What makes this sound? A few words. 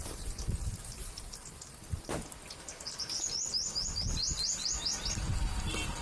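bird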